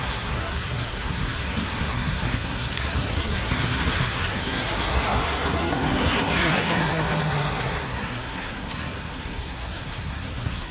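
Heavy rain falling steadily on pavement and grass, with cars' tyres hissing past on the wet road; the hiss swells about five and a half seconds in as a car goes by.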